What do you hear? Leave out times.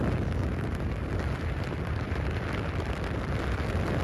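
Loud, steady rushing of strong wind buffeting the microphone, with a heavy low rumble.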